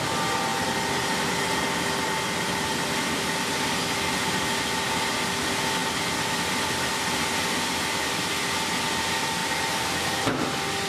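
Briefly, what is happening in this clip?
Lentil peeling and splitting machine running: a steady loud mechanical rush with several high whining tones that fade in and out.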